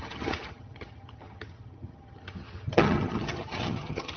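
A parchment-lined baking tray being put into an oven: paper rustling and handling noises, then a sharp clatter about three seconds in as the tray goes onto the metal oven rack.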